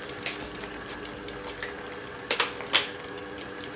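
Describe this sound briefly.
Shopping cart rolling down a supermarket aisle, its wheels giving a steady fast rattle over a low steady hum.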